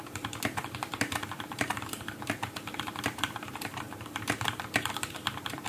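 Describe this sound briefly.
Continuous fast typing on a Vortexseries VX64 Lite mechanical keyboard with lubed Gateron Black linear switches, GSA-profile keycaps and a foam-lined plastic case: a dense, unbroken stream of keystroke clacks. A faint steady hum sits underneath.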